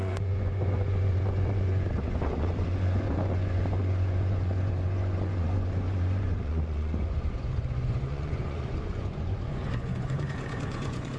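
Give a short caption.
A small boat's motor running loudly under way.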